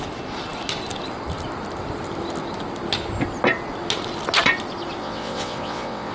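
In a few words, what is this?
kitchen utensils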